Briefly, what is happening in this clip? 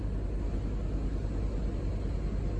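Nova Bus hybrid city bus idling at the stop, a steady low drone.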